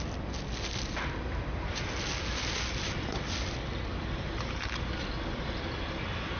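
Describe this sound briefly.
Thin black plastic bag rustling and crinkling in several short bursts as a clear plastic takeout container is pulled out of it.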